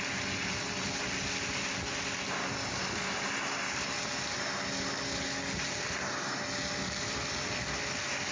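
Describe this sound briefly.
Dyson DC04 upright vacuum cleaner running steadily, sucking loose dirt and grit off a rug through its crevice tool.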